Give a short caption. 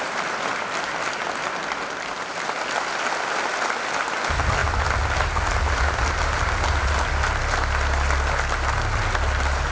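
Crowd applauding steadily in a hall.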